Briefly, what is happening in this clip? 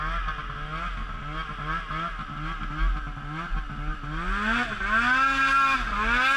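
An 800 cc two-stroke snowmobile engine running under way.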